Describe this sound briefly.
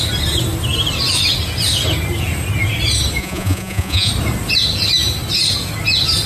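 Birds chirping and squawking in many short, repeated calls, over a steady low rumble.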